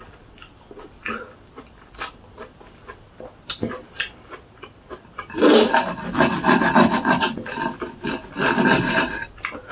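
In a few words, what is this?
knife cutting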